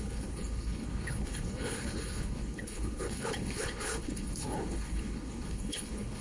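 Chopsticks clicking and scraping against a ceramic plate as food is shovelled from it into the mouth: a cluster of light clicks around the middle and one sharp click about five and a half seconds in, over a steady low hiss.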